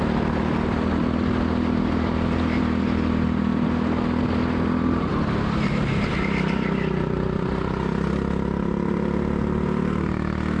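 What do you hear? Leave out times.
Go-kart engine running hard during a race, its revs rising and falling several times as it accelerates and slows.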